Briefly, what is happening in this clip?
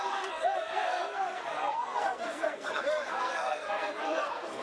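Ringside crowd of spectators shouting and talking at once, a dense, unbroken din of many overlapping voices.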